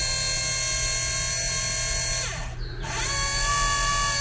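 Freshly rebuilt 1974 VW Beetle wiper motor running unloaded on a bench power supply with a steady electric whine. About two and a half seconds in it is cut off and spins down. Half a second later it is powered again, spins up and runs on.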